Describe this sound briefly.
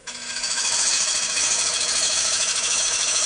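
A few knocks of tool handling.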